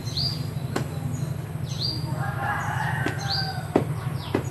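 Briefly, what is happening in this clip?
Outdoor birdsong: small birds chirping again and again in short high notes.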